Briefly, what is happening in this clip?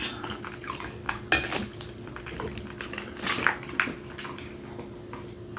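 Knife and fork clicking and scraping on a plate, with close-up eating sounds, over a faint steady hum.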